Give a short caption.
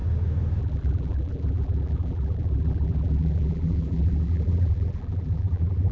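Steady low drone of a diesel locomotive hauling a loaded coal train along the track, heard from the front of the locomotive.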